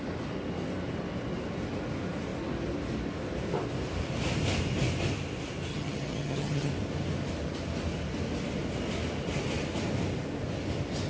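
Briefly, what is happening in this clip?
New York City Subway J train heard from inside the car as it pulls out and runs along elevated track: a steady rumble of wheels on rail, clicking over the rail joints.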